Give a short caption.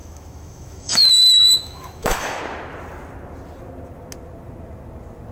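Firecrackers.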